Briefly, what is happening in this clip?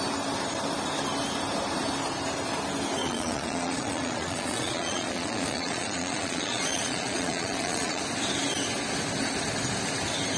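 Steady mechanical hum with a constant rushing hiss over it, unchanging throughout.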